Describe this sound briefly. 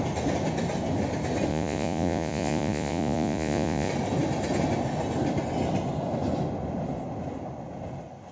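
Passenger coaches of a fast electric-hauled train rushing past, wheels clattering rapidly over the rail joints.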